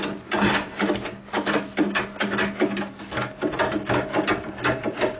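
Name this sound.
wood plane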